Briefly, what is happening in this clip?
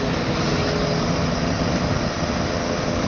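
A truck-mounted crane's diesel engine running steadily, a constant drone with a faint steady hum.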